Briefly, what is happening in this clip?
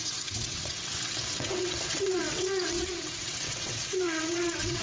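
Raw potato sticks sizzling in hot oil in a deep pan as more are tipped in from a bowl, with light clicks of pieces dropping.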